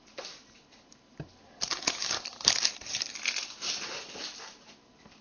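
Foil wrapper of a Panini Select football card pack crinkling and tearing as it is opened by hand. It comes as a run of short crackly bursts from about two seconds in until near the end.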